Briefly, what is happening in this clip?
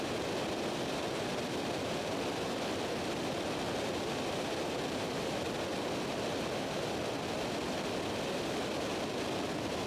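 Skyranger microlight in flight, its engine, propeller and airflow making a loud, steady rushing drone that does not change in pitch or level.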